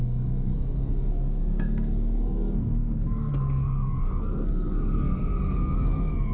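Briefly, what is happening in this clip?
Subaru Impreza's flat-four engine running hard through corners, heard from inside the cabin.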